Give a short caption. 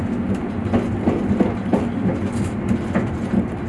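Passenger train running steadily, heard from inside the carriage: a continuous low rumble of the wheels on the track.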